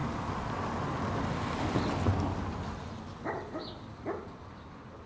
Arica, Corral, Valdivia, Los Ríos, Chili - AMB CORRAL MORNING STREET ACTIVITY CAR PASSING DOG WALLA MS MKH MATRICED
This is a recording of a street in Corral, by morning. I used Sennheiser MS microphones (MKH8050 MKH30) and a Sound Devices 633.